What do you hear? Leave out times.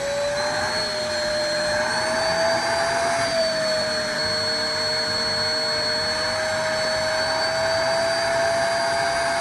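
TACKLIFE 800 W ash vacuum just switched on.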